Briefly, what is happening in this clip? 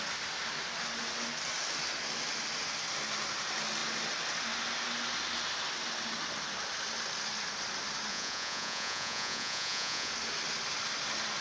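Model trains running on the layout, a Hornby class 31 diesel and a Helmingham Hall steam locomotive: a steady whirring hiss from the electric motors and wheels on the rails, with a faint hum that comes and goes.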